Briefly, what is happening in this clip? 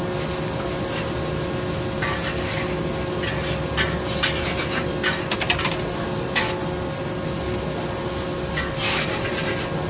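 Hawker wok station: a burner runs steadily under a large wok, while a long metal ladle scrapes and clanks against the wok, stir-frying noodles.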